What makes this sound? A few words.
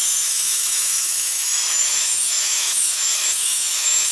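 angle grinder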